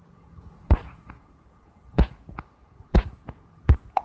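A series of sharp knocks: four loud ones about a second apart, each followed a moment later by a fainter one. The last faint one has a short ring.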